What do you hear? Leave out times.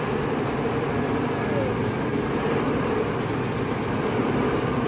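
Steady drone of a heavy vehicle's engine and tyre noise, heard from inside the driver's cab while cruising.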